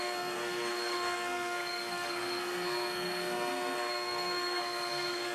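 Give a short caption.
Wood router on a home-built CNC machine running steadily with a high motor whine, its bit cutting a sign into a pine board.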